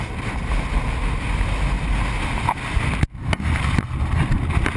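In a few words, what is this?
truck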